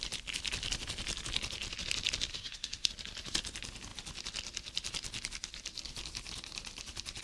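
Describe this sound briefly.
Rubber gloves rubbed and crinkled close to a binaural microphone.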